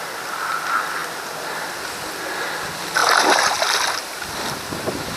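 A hooked jack pike thrashing at the surface: a loud splash about three seconds in, with more splashing starting near the end.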